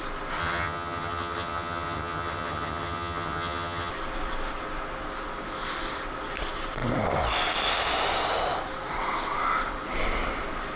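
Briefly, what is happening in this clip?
Small paintbrush dabbing and stroking thick acrylic paint onto a paper painting surface: soft, intermittent scratchy brush sounds.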